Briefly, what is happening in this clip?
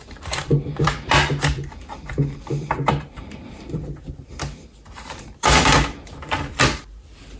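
Plastic snap clips of a laptop's bottom cover popping free as plastic pry picks are twisted along the seam: a series of sharp, irregular clicks and cracks.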